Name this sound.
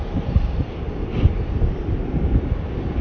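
jet engine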